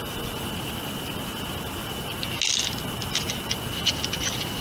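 Small M3 screw and plastic battery holder being handled while the screw is fitted into its hole: a brief clatter of small metal-and-plastic clicks just past halfway, then a few light ticks.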